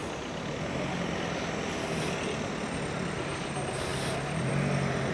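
Road traffic: vehicle engines running steadily, with one growing louder about four seconds in.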